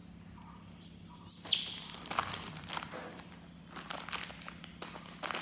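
A baby monkey gives one shrill, high-pitched squeal about half a second in, lasting under a second and dropping off sharply at the end. Scattered rustling and light clicks follow.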